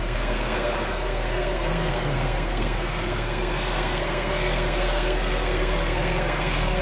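Helicopter flying overhead: a steady drone of rotor and engine.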